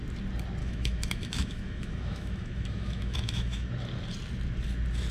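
Fillet knife slicing along a gafftopsail catfish: short scraping, crackling strokes as the blade cuts through skin and along the bones, coming in a few clusters over a steady low hum.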